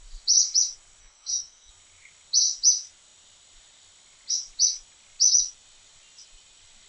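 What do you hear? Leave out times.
A bird calling over and over with short high chirps, often two or three in quick succession, over a faint steady high-pitched tone.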